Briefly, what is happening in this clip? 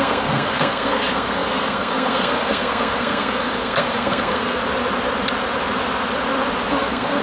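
Many honeybees buzzing around an open hive box in a steady, even hum.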